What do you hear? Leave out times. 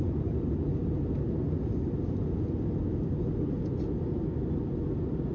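Steady, loud cabin rumble inside an Airbus A321neo airliner in flight, the noise of its Pratt & Whitney geared turbofan engines and airflow heard from a window seat, deep and even with no changes.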